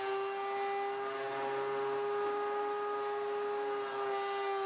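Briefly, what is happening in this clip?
Table-mounted wood router running at a high, steady whine as its round-over bit cuts the edges of a hard maple lure blank.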